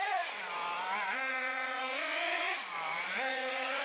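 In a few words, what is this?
nitro RC engine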